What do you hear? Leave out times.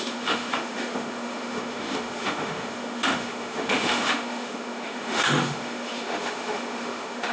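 Curtain grommets clacking and sliding along a curtain rod as curtains are pulled along and taken off it: a dozen or so sharp, scattered clicks, with fabric rustling in between.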